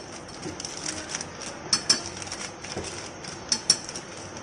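A small metal spoon clinking and tapping a few times at scattered moments as cornflour is spooned into a glass of milk.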